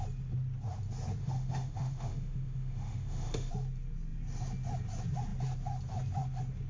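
Hacksaw cutting through the metal can of an aircraft oil filter to open it for inspection of the paper media: quick back-and-forth rasping strokes, about three or four a second, with a short break midway. A steady low hum runs underneath.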